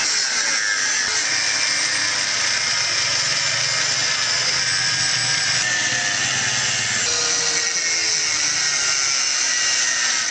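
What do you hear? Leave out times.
Electric angle grinder with a cut-off disc cutting through a steel motorcycle sprocket.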